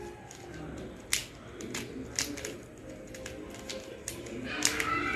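3x3 mirror cube being turned by hand: irregular plastic clicks and clacks as its layers snap round, a few louder than the rest.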